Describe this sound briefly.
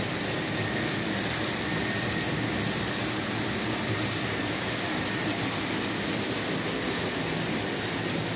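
Märklin H0 model trains running on the layout: a steady whir of the locomotive motor and the rolling of the coaches along the metal track.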